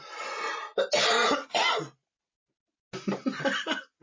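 A man coughing hard two or three times about a second in, after a breathy lead-in, then a brief bit of voice.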